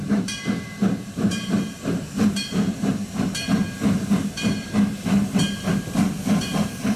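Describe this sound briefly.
Steam locomotive getting under way.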